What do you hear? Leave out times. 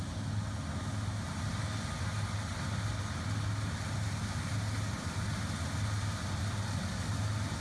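Large farm diesel engine running steadily with a low hum.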